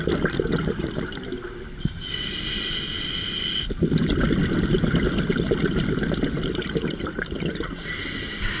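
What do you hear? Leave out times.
Scuba diver breathing through a regulator underwater: short hissing inhales through the demand valve alternate with longer bubbling rushes of exhaled air. There are about four breaths.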